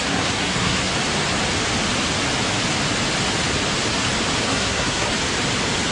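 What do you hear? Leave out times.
Steady, loud rush of water tumbling over rocks in a cascading stream.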